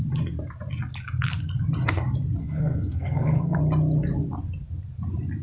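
Wet chewing and lip-smacking of someone eating a mouthful of saucy Maggi noodles, a run of small squishy clicks.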